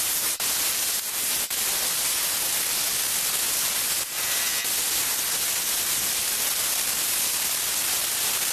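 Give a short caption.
Hypertherm Powermax 45 XP plasma cutter on a CNC table cutting steel plate.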